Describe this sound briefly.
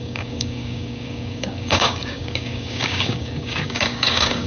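A plastic DVD case being handled.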